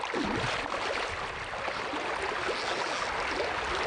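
River water rushing steadily, a dense even hiss of flowing current.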